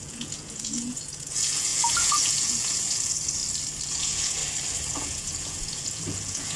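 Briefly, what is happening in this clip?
Vegetable fritters shallow-frying in hot oil in a pan.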